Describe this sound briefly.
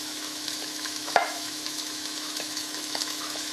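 Chopped ginger, garlic and green chilli sizzling as they drop into a little hot coconut oil in a non-stick pot, with a wooden spatula scraping them off a plate and a few light taps. A steady low hum runs underneath.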